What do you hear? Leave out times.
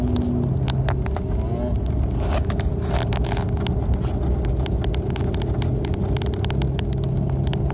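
Steady car engine and tyre noise heard from inside the cabin, driving on a snow-packed road.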